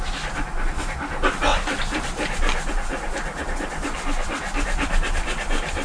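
A dog panting quickly and steadily close by.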